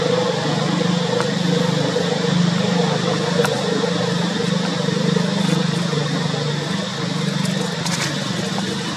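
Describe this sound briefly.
Steady outdoor background noise: a continuous hiss with a low, even hum under it and a few faint clicks.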